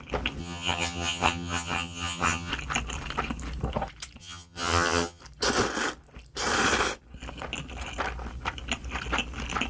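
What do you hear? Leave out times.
Close-miked mouth sounds of eating spicy cold buckwheat noodles.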